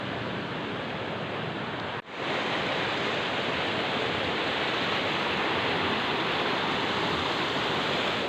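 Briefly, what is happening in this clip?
A rocky mountain stream rushing over stones in a steady, even roar of water.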